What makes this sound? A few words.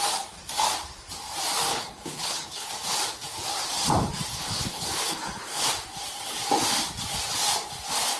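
screed bar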